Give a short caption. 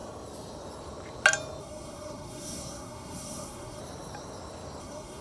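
Sharp metallic clinks at a frying pan on a propane camp stove.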